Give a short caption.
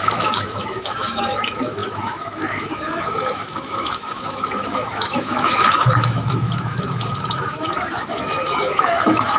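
A metal ladle scooping thick chicken gravy out of a kadai and pouring it into a steel bowl: wet slopping and pouring, with light clinks of the ladle against the pans.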